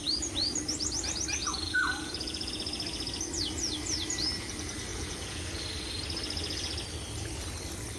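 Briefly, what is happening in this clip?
Small birds chirping and trilling.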